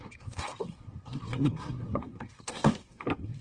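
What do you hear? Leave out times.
Small fishing boat sitting at sea: water slapping and splashing against the hull, with wind and irregular knocks of gear on the boat.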